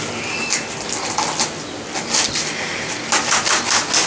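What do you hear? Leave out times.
Ragdoll kittens' claws scratching and scrabbling on a slick satin-like comforter as they play-fight. There are scattered light scratches.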